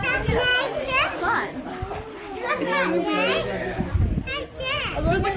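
A group of children and adults talking and exclaiming over one another, with high excited children's voices.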